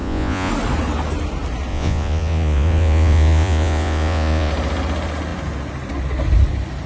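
Volkswagen Tiguan 2.0 TDI diesel engine running at idle, a low steady hum that swells about two and a half seconds in and eases off again.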